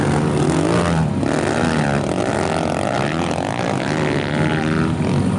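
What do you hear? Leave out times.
Several 140cc pit bikes racing, their small single-cylinder engines revving up and down with the throttle as they ride the track.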